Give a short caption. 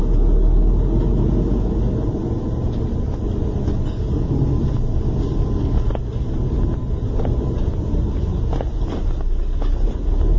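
A long-distance double-decker coach's diesel engine idling with a steady low rumble, a few faint clicks and knocks over it.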